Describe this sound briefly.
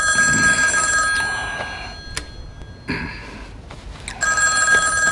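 Old-fashioned telephone bell ringing.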